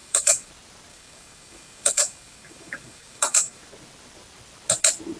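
Computer mouse clicking: sharp double clicks about every one and a half seconds, with near silence between them.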